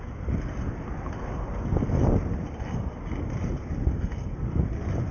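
Wind buffeting the microphone over the low rumble of inline skate wheels rolling on asphalt, rising and falling unevenly.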